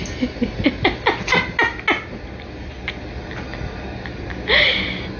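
A quick run of about six short, falling vocal sounds a second or so in, then two more near the end, with a soft thump at the very start.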